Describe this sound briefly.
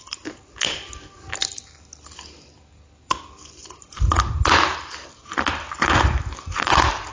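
Close-up biting and chewing of a slab of roasted butter grey clay.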